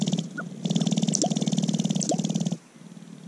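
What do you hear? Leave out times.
Sharp-tailed grouse dancing on the lek: a rapid rattling buzz from stamping feet and rattling tail feathers.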